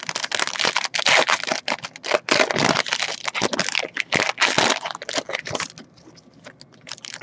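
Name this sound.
card pack wrapper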